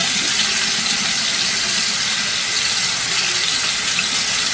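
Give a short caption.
Tap water running steadily from a bathroom faucet into a sink, splashing over fingers held in the stream.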